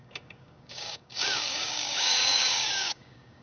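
Power drill with a 5 mm socket spinning a small stud out of a motorcycle footpeg. After a couple of light clicks there is a short burst of the drill, then a steady run of about two seconds with a motor whine that stops suddenly.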